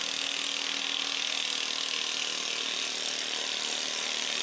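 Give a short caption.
Stock garden tractor's engine running at steady high revs under full load as it drags a weight-transfer pulling sled, the pitch holding even throughout.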